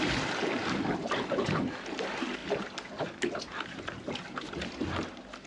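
Water sloshing and slapping against a small boat's hull, an even wash broken by many small irregular splashes.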